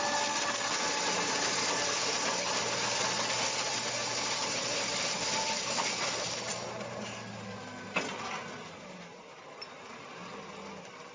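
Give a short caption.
Fendt 930 Vario tractor's six-cylinder diesel running under load as it pulls a slurry tanker and injector. The engine and running gear are loud as the rig passes close.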